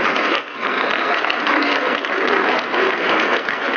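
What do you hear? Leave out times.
Large crowd applauding.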